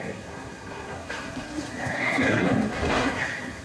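A horse whinnies about two seconds in, a call lasting roughly a second and a half, the loudest sound here, over the hoofbeats of a horse moving on arena footing.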